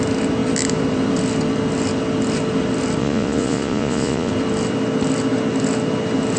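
Sekonda mechanical alarm wristwatch, with a Poljot 2612 alarm movement, sounding its alarm: a high-pitched buzz in short pulses about twice a second.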